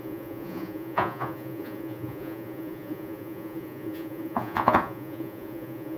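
Kitchenware knocking on a table over a steady low hum: a couple of light knocks about a second in, then a louder clatter around four and a half seconds in as a plastic food container is set down.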